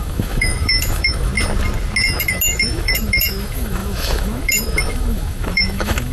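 Small metal bell jingling in a run of quick, irregular, ringing clinks. The clinks pause briefly past the middle, then come a few more times.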